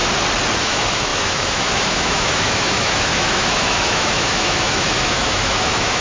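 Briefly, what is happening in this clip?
Loud, steady hiss of static, like white noise, with faint tones buried under it.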